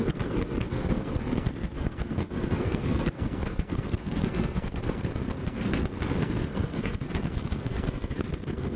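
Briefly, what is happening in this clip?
Steady wind noise buffeting the microphone of a Kawasaki motorcycle riding at road speed, with the bike's engine drone faint beneath it.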